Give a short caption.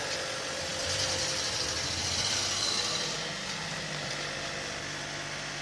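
A Toyota T100 pickup's 3.0-litre V6 runs at low speed as the truck rolls by, with a steady engine hum.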